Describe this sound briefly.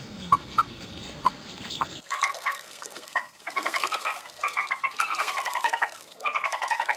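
Ostrich chicks peeping in short high notes, with a few low hooting calls under them.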